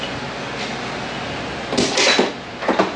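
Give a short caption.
A few scattered metal clanks and clatters of tools being handled.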